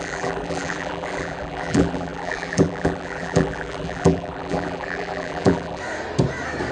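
Heavy cleaver chopping a garfish into steaks on a wooden chopping block: a run of sharp thuds, one every half second to a second, starting about a third of the way in, over a steady background noise.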